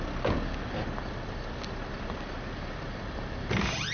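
A low, steady background with a faint click about half a second in, then a sharp, loud click near the end: a door latch or lock being worked as the door is opened.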